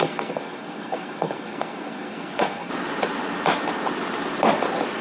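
A handful of separate sharp clicks and taps from hands handling a doll's cardboard box with a clear plastic window.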